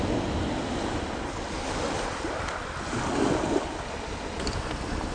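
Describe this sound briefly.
Small waves breaking and washing back over a shingle beach, with wind buffeting the microphone.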